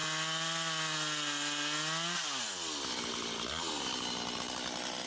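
Chainsaw running at full throttle through hard maple with a sharp chain, a steady high engine note. A little over two seconds in the throttle is let off and the engine note falls away to a lower, rattling idle, with one brief blip near four seconds.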